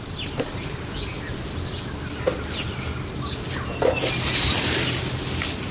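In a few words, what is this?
rooster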